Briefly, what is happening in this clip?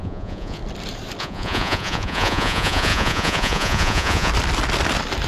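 Plastic zip-lock bag crinkling and rustling as it is shaken to coat pieces of fish in seasoning.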